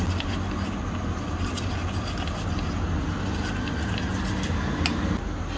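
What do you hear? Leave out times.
A small spoon stirring and scraping thick curd in a small steel bowl, with scattered faint clicks as it touches the metal, over a steady low background rumble.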